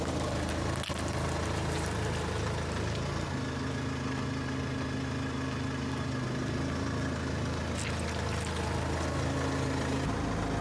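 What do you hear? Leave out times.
A car tyre rolling over and crushing plastic toy vehicles.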